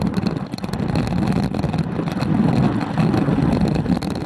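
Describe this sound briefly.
Wind buffeting the microphone of a camera mounted on a moving road bicycle, mixed with road noise, a loud uneven low rush.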